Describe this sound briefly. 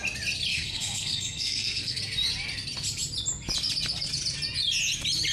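Several caged oriental magpie-robins (kacer) singing at once: a dense, unbroken tangle of varied whistles and chirps.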